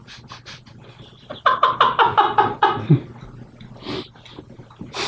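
A man laughing: a quick run of pitched bursts falling in pitch, starting about one and a half seconds in and lasting about a second and a half. A couple of short breathy huffs follow.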